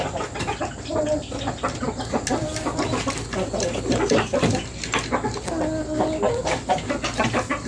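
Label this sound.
chicken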